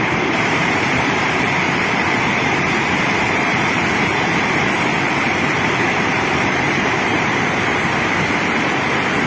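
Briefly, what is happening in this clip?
Thamirabharani river in full flood, fast white water rushing over rocks in a steady loud rush.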